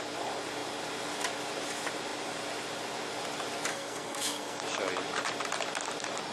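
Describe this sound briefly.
OKI B4350 laser printers running steadily during a print run.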